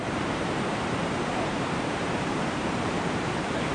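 Steady rushing of a river in flood, an even, unbroken water noise with no separate events.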